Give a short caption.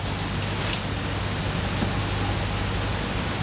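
Steady rain falling on a boat's covered deck and the water around it, with scattered drips ticking, over a steady low hum from the boat's engine.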